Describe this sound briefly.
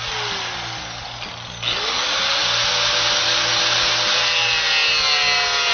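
Corded angle grinder with an abrasive cutoff wheel spinning up and cutting a slot into a small metal joiner piece: a steady whine over the grinding noise of the cut.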